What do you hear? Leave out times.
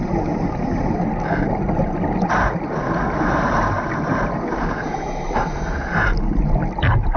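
Underwater sound through a GoPro's waterproof housing.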